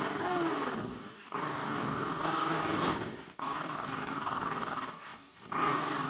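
Dog growling in a tug-of-war over a plush toy: long growls broken by short pauses about every one and a half to two seconds.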